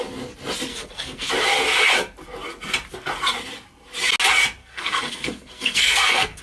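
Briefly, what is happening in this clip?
Stanley 45 combination plane cutting along a wooden strip for a picture frame, blade shaving the wood in quick repeated push strokes.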